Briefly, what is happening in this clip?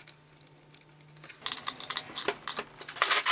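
Irregular metallic clinks, knocks and clatter of parts and hand tools on a steel workbench as wooden wheels are fitted to a combat robot's metal drive frame, over a faint steady hum.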